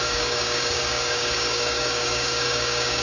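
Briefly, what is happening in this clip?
Electric stand mixer running steadily at a high speed, a constant motor whine with no change in pitch, as it whips a homemade marshmallow mixture.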